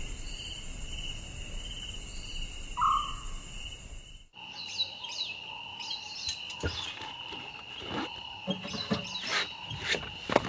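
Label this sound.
owl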